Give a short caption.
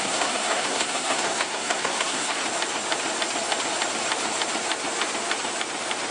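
RYOBI 758P eight-colour sheetfed offset press running: a steady mechanical clatter with a continuous hiss.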